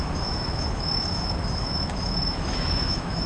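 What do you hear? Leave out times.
Bell crickets (suzumushi) singing: a high, evenly pulsed trill that keeps up without a break, over a steady low rumble.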